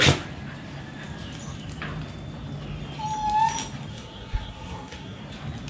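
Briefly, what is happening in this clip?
Dogs moving about a tiled yard.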